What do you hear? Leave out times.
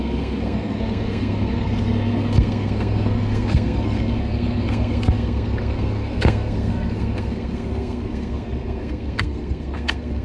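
A motor hums steadily at a low pitch.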